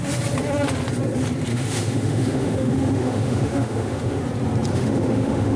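Honeybees buzzing steadily as they forage in an open pitaya (dragon fruit) flower, a continuous low hum.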